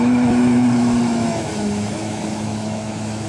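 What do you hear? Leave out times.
Yamaha jet ski engine revving up as it pulls away.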